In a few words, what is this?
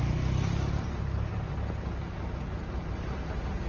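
truck engine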